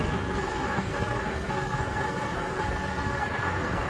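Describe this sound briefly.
Motorbike engine running at a steady pace while riding, with a steady whine held at one pitch over a dense rumble of wind and road noise.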